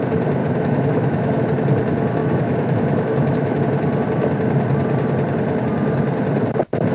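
Game-drive vehicle's engine running steadily, a constant mechanical hum, with the sound cutting out for a moment about seven seconds in.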